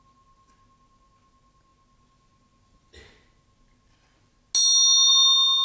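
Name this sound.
bell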